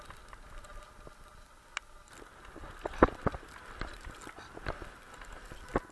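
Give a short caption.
YT Capra full-suspension mountain bike clattering over a dirt trail: irregular knocks and rattles from the bike as it runs over bumps.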